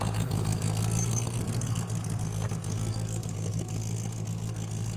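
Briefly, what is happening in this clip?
De Tomaso Pantera's Ford V8 idling through its quad exhausts, a steady low rumble that grows gradually quieter as the car creeps slowly away.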